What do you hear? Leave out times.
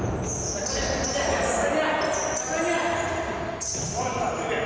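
Futsal players' shoes squeaking in short, high chirps on the sports-hall floor, with thuds of the ball and players' shouts echoing in the large hall.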